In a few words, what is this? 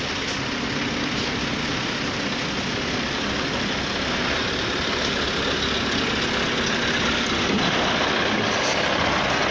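truck engine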